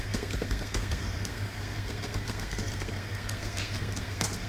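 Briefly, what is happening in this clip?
Computer keyboard being typed on: irregular light key clicks.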